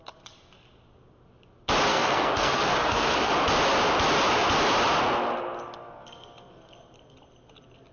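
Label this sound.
gunshot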